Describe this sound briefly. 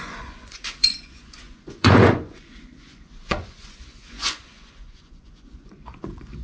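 Hand tools and metal engine parts being handled on an open motorcycle cylinder head.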